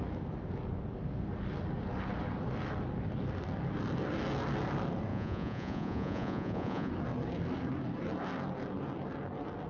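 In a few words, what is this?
jet engine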